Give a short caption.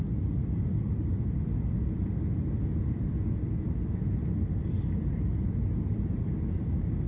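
Steady low rumble of engine and airflow noise inside the cabin of a Boeing 737-900 airliner descending on approach to land.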